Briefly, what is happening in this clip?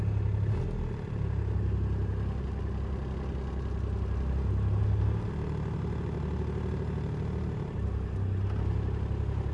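Engine of a Kubota utility vehicle running steadily under load as it pulls a cable to yank a hung-up tree down, heard from inside the cab.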